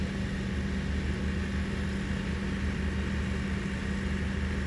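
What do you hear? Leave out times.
An engine idling steadily: an even low hum that holds the same speed throughout.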